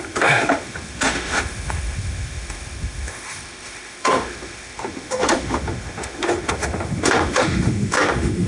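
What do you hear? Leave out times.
Corrugated aluminium and clear plastic storm panels being slid and knocked into a window's header and bottom track.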